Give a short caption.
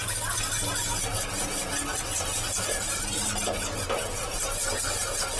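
Metal spoon stirring a thickening sauce in a stainless steel saucepan, with light, irregular scraping and clicking against the pan, over a steady low hum.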